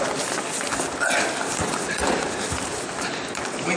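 Wrestlers moving against each other on a mat: scattered short knocks and scuffs of bodies and feet, with one sharp click a little after two seconds.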